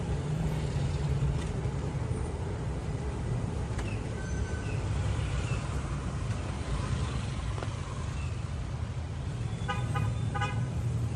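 Street traffic with engines running in a steady low rumble, and a vehicle horn giving two short beeps about nine and a half seconds in.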